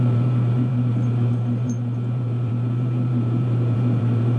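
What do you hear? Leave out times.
Steady low hum of a running metal lathe.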